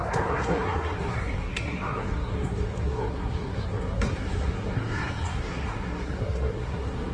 El Parque de Los Azules is a famous neighborhood park with a great variety of elements for recreation, it’s a place where many children and young people go to have fun. The fundamental sound is the sound of traffic, because despite being a quiet park, the distance between it and Highway 30 is five blocks, therefore, the sound of traffic is very noticeable, especially in low frequencies. As a sound signal we find the singing of birds, the barking of dogs and the passing of bicycles. The characteristic sound mark of the place are the screams of children, who shout recognizable words in Spanish. You hear the word "tapabocas" a couple of times, this is an important factor, knowing that we are in 2021.
27 May 2021, 15:00